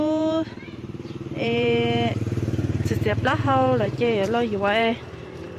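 People talking in high voices over a small motorcycle engine running steadily; the engine hum fades near the end.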